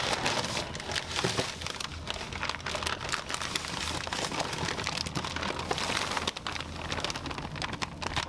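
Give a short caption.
Kitchen work noise full of crackling and short knocks.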